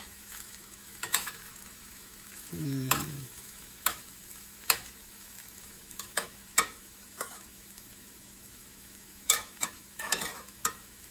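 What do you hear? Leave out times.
Spoon stirring quinoa in a stainless steel sauté pan over a faint sizzle, with about a dozen sharp scrapes and clicks of the spoon against the pan.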